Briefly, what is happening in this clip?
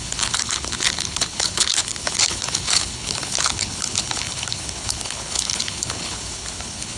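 Plastic stand-up snack pouch crinkling as a hand rummages inside it and draws out a biscuit.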